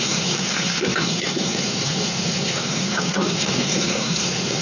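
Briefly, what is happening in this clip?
Frying pan of bean sprouts, onion and pan-fried tofu cooking.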